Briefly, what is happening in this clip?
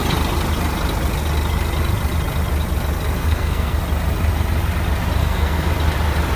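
Scania R480 truck's six-cylinder diesel engine idling steadily, heard from inside the cab as a low, even hum.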